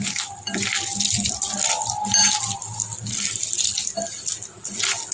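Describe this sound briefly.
A hand squishing and turning wet, spice-coated cauliflower florets in a glass bowl: irregular wet squelches and small clicks.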